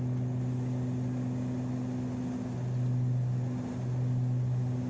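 Passenger aircraft in flight heard from inside the cabin: a loud, steady engine drone with a strong low hum that swells and dips a few times in the second half.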